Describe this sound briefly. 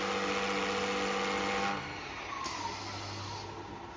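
CNC wood lathe running, its motors humming steadily.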